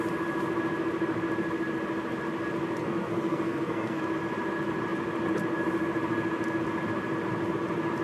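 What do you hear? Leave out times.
Steady engine and road noise inside a Chevrolet's cabin while cruising at about 60 mph, with a constant pitched hum over the rush.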